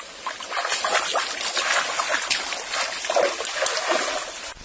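Irregular splashing and sloshing of water as feet wade through a shallow muddy stream and a mosquito net is hauled dripping out of it.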